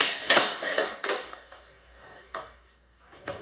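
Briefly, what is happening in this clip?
Skateboard tricks on concrete: the wheels rolling, sharp pops of the tail, and the deck clacking and slapping down on landings, in several separate bursts. These are kickflips and pop shove-its, with the garage giving the hits a small-room ring.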